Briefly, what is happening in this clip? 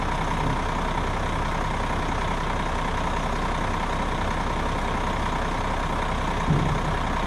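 A real garbage truck running with a steady mechanical whine.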